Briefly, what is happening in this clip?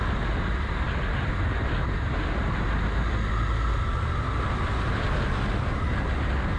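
Motorcycle engine running under way with a steady rush of riding wind noise.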